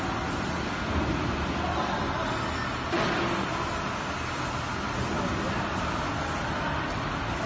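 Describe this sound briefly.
HSD 320 slitting machine with rotary die-cutting stations running steadily, its label web feeding through the rollers.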